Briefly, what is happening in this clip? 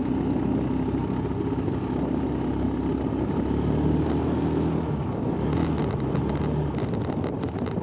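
Motorcycle engine running while riding a dirt track, its pitch rising and falling again and again with the throttle.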